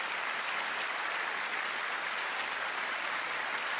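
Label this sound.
applause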